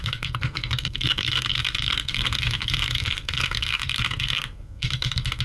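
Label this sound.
mechanical keyboard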